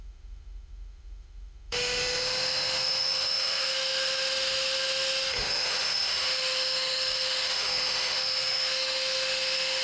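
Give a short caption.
Light scratching of a pencil drawn along a steel ruler on a wooden slab, with a few clicks.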